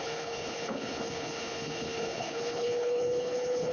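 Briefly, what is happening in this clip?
Wet vac motor running steadily with a loud whine, its hose held to the cylinder's drain-off to draw out the water.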